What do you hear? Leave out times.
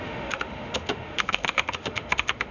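Typing on a Redgear Shadow Blade mechanical keyboard with clicky blue Cherry MX-clone switches: fast runs of sharp key clicks in bursts.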